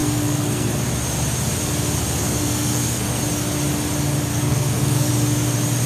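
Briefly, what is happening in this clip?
Industrial thermoforming machine running.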